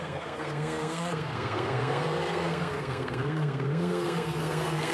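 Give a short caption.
Renault Clio rally car's engine revving hard, its pitch climbing through the gears and falling away again and again as it brakes and accelerates out of tight corners, with tyres skidding as the car slides.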